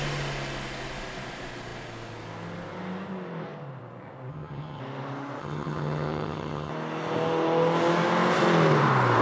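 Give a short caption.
Lancia Delta HF Integrale Evoluzione's turbocharged 2.0-litre four-cylinder through a straight-pipe exhaust, accelerating hard through the gears. The engine note climbs and falls back at each gear change, with a few sharp cracks.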